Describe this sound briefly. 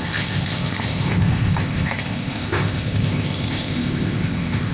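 Small dog sloshing and splashing in shallow water in an inflatable paddling pool.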